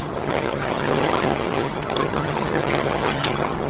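Water washing along the hull and wind noise aboard a sailboat under sail in a light breeze, steady, with a couple of faint clicks.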